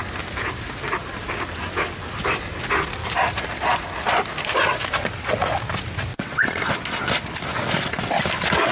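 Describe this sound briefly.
Footsteps crunching through snow as a dog runs and plays, with a few short high yips from the dog. A handful of sharp clicks come in two quick runs late on.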